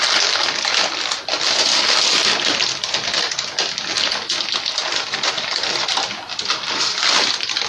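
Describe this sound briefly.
Baking parchment crinkling and rustling as it is peeled off the back of a baked génoise sponge sheet: a stream of small crackles in uneven louder patches.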